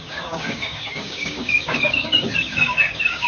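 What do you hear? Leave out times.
Chickens clucking in bouts, over a continuous fast, high-pitched chirring.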